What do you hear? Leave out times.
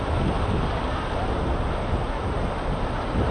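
Steady city street noise: a continuous rumble of traffic with a murmur of people around.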